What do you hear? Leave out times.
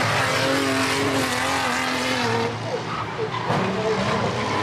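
Engines of several vans in a banger race running and revving together, their pitch rising and falling as they race round the track.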